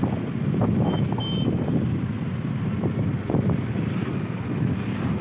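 Wind buffeting the microphone on a moving two-wheeler, over its engine and road noise.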